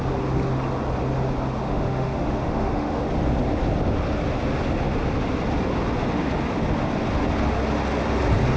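Creek water of a small waterfall rushing and splashing into a rock pool, heard up close as a loud, steady rush.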